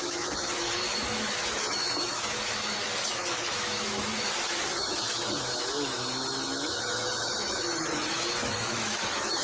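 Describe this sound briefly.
Bissell Helix vacuum cleaner running over a shag rug, its motor whining steadily while grit and debris crunch as they are sucked up. The level swells and dips a little through the passes.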